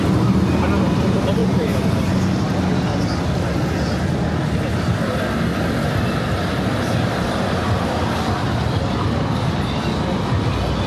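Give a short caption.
Traffic on a wet city street.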